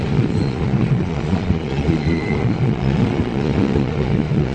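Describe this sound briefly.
Diesel-electric locomotive and its passenger coaches passing at speed, the engine running and the wheels clattering over the rails.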